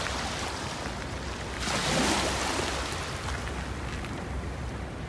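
Small waves lapping at the water's edge, a steady wash of water, with a louder surge of water about one and a half seconds in.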